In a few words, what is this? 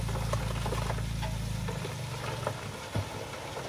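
dump truck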